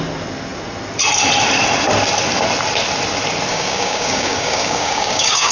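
Onion pakora (piyaji) batter dropped into hot oil, setting off a faint, steady sizzle about a second in; the sizzle grows louder near the end.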